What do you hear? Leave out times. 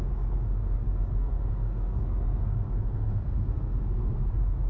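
Steady low road rumble of a car cruising at freeway speed, tyre and engine noise heard from inside the cabin.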